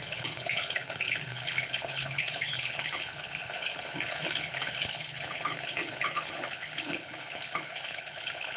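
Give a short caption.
Chicken nuggets deep-frying in hot oil.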